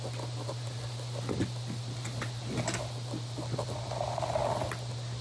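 A black hard-shell guitar case being handled and moved: scattered scrapes, rustles and light knocks, with a brief rustle about four seconds in, over a steady low hum.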